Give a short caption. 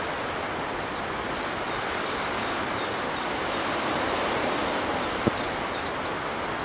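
Steady rushing of wind through the forest.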